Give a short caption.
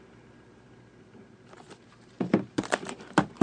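Cardboard boxes of trading cards being handled on a table: two faint clicks.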